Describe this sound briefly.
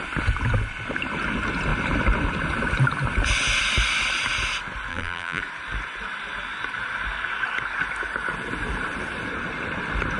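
Scuba diver breathing underwater through a regulator.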